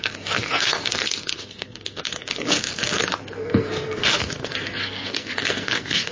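Foil wrapper of a Pokémon card booster pack crinkling and tearing in the hands as the pack is opened: irregular crackly rustling.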